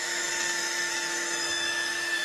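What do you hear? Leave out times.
Electric car polisher's motor running at a steady speed with a faint, steady whine, the pad working polishing paste into car paint.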